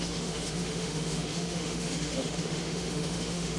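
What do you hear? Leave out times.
Chicken adobo simmering in a pan, its sauce bubbling and sizzling in a steady hiss over a steady low hum.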